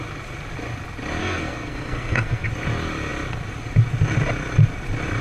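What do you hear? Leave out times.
Dirt bike engine running as the bike is ridden along a rough dirt trail, the throttle opening and easing off.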